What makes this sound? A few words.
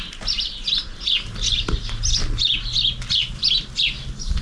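bird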